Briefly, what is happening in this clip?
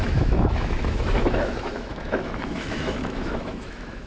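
Mountain bike riding down a rocky trail: wind rumbling on the camera microphone, with a constant rattle and clatter of tyres and bike over the ground.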